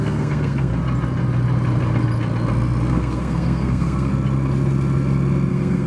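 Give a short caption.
1968 Caterpillar 955K crawler loader's diesel engine running as the machine drives and turns.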